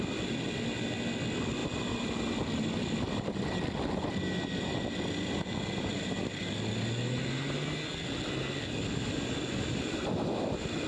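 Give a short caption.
Motorcycle engine running under way with wind noise on the onboard microphone, its pitch rising and falling with the throttle through the bends.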